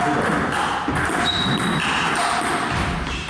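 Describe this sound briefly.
Table tennis balls clicking off bats and tables in rallies, quick ticks in runs with short pauses between points, with a few short high squeaks here and there.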